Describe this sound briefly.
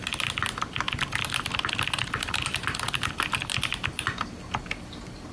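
Typing on a TX60 60% mechanical keyboard with Zealio 62g tactile switches lubed with Krytox 105: a few single keystrokes.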